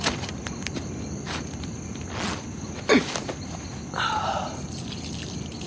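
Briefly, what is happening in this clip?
Night ambience with a steady high cricket chirring, and light rustling of leaves and footsteps in the brush.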